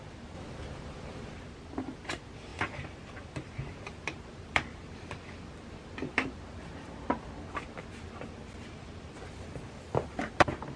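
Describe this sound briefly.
An iPad Pro and a fabric-covered folio case handled on a desk: scattered light clicks, taps and rustles as the case is fitted on and its cover folded.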